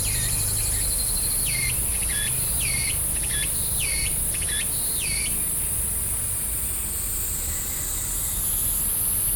Woody House, 桃米里 Puli Township - Bird calls
Bird calls, Chicken sounds
Puli Township, Nantou County, Taiwan